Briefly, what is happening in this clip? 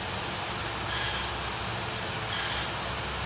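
Steady machine noise, a low hum under an even hiss.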